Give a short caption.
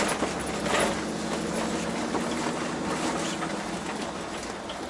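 Steady engine and road noise inside a moving truck's cab.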